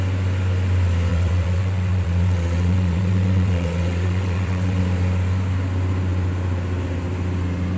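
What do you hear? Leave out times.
The diesel engines of two 20-ton hydraulic excavators, a Komatsu 200 and a Kobelco 200, running steadily with a low hum.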